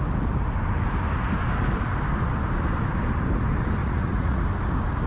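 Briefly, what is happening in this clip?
Steady road noise of a car driving at speed: tyres on tarmac with engine hum.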